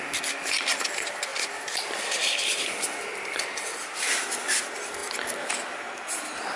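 Irregular small clicks and rubbing as a Drill Doctor sharpener's bit chuck is turned in the hands to close its jaws on a half-inch drill bit, thinning out near the end.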